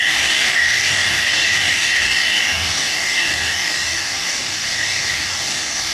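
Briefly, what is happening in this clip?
Amtrak passenger cars rolling past on the rails as the train pulls away from the station, the running noise fading steadily as it moves off.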